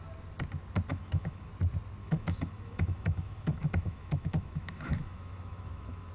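Typing on a computer keyboard: a quick, uneven run of key clicks that stops about four and a half seconds in, leaving only a faint steady hum.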